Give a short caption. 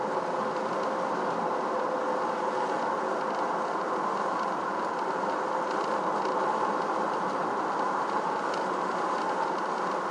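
Steady rumble of road and engine noise inside a moving vehicle.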